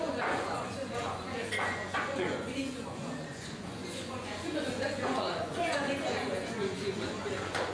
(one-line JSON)
{"title": "Tallinn bus terminal", "date": "2011-04-22 11:05:00", "description": "easter weekend, busy bus terminal, long distance busses start here", "latitude": "59.43", "longitude": "24.77", "altitude": "24", "timezone": "Europe/Tallinn"}